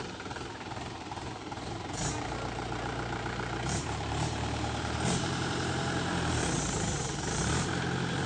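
Mahindra 475 DI tractor's diesel engine running, picking up speed about one and a half seconds in and then held steady under load as its iron cage wheels work in the dug-up soil. A few brief sharp noises cut through the engine sound.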